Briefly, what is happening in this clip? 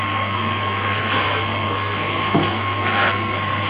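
Steady electrical hum and hiss with a thin high whine.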